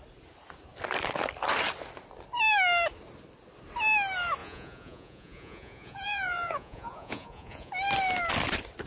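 Stray cat meowing four times, each call falling in pitch. Short, louder bursts of noise come before the first meow and again near the end.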